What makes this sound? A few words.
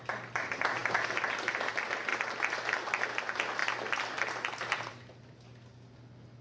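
applause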